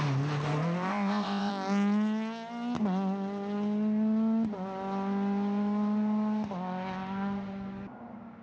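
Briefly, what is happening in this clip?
Renault Clio rally car's naturally aspirated four-cylinder engine revving hard on a tarmac stage, rising through the gears again and again with a sharp break at each gear change.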